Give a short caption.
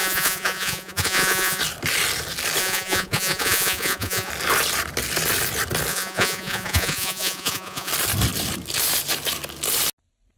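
Clear pink slime packed with tiny air bubbles being pressed and squeezed by hand in a plastic tub, giving dense crackling and popping.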